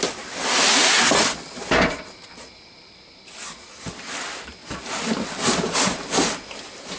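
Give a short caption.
Cardboard box being handled: inserts and flaps slide, scrape and knock as the box is folded shut.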